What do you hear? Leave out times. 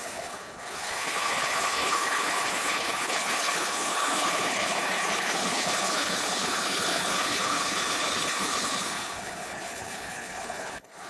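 Electric hair dryer blowing air into a charcoal barbecue to fan the coals red hot: a steady rush of air with a thin whistling tone.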